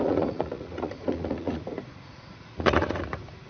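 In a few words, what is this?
rooster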